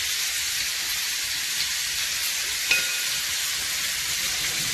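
Duck pieces frying in butter in a frying pan: a steady sizzle, with one light click about three seconds in.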